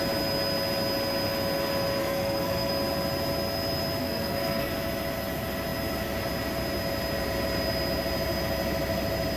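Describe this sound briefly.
Helicopter heard from inside the cabin: a steady engine drone with several constant high whining tones.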